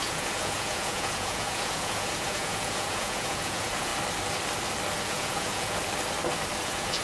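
Fried eggs in a hot frying pan sizzling faintly and steadily as they finish cooking on the pan's leftover heat, with a couple of tiny pops near the end.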